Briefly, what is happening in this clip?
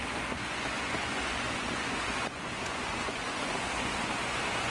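Traffic on a rain-soaked road: a steady hiss of tyres on wet asphalt.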